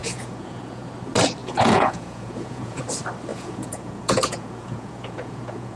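A few scattered light clicks and taps. The loudest is a sharp click about a second in, followed at once by a short scrape, with another cluster of clicks about four seconds in.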